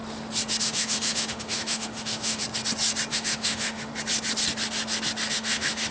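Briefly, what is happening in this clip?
Abrasive scrubbing pad rubbing back and forth over the wet bed of a rusted lathe in a tub of rust remover, quick steady scrubbing strokes over a steady low hum.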